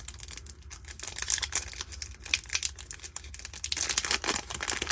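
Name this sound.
foil wrapper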